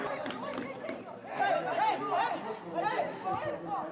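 Several voices calling and shouting across a football pitch, coming in about one and a half seconds in. A burst of clapping dies away at the start.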